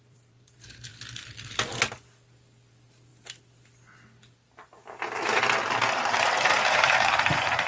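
3D-printed plastic clockwork car: brief clicking as it is wound by hand, then from about five seconds in a loud, fast, dense rattling whir of its plastic gear train as the spring unwinds and the car runs across a wooden floor, stopping suddenly near the end.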